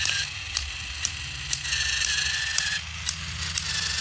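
Motorized toy train engine running with a sharp click about twice a second over its motor's faint hum and whine: a slipping gear, though the engine still works.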